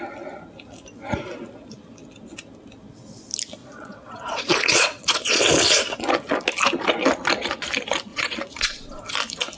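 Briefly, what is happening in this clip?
Close-up chewing of salt-grilled shrimp.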